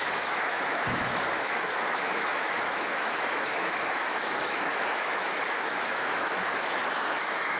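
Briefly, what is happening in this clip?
Audience applauding.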